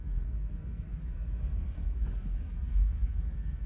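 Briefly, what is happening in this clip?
Freight train of covered hopper cars rolling past close by: a steady low rumble of steel wheels on rail.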